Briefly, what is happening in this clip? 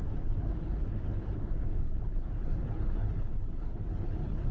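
Steady cabin noise of a motorhome driving at motorway speed: engine drone mixed with tyre and wind rumble, heavy in the low end.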